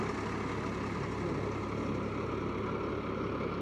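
Heavy vehicle engine running steadily, with a low, even hum.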